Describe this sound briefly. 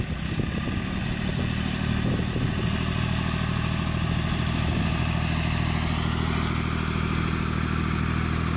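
John Deere 1020's 2.5-litre three-cylinder diesel engine running steadily.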